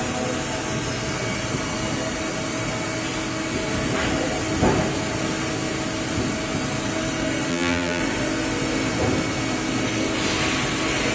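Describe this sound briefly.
Steady machine-shop noise from CNC lathes and an industrial robot cell running.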